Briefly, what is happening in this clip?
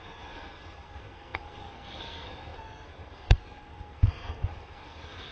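Airflow rushing steadily over the microphone in paraglider flight, with a faint steady whistle.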